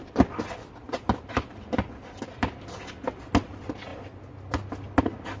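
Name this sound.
basketball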